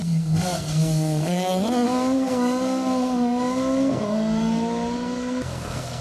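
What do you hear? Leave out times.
Rally cars, Mk2 Ford Escorts among them, driven hard one after another on a tarmac stage: engines revving up through the gears, dropping off under braking for bends and pulling away again.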